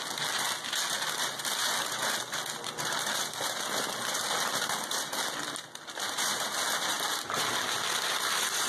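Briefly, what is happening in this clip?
Gift-wrapping paper crinkling and tearing in quick, irregular rustles as a small dog rips into a large wrapped present with its mouth and paws.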